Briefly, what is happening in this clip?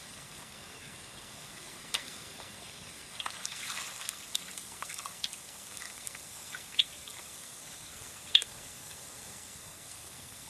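Bread rolls deep-frying in hot oil in an iron kadai: a steady sizzle with scattered sharp pops and crackles.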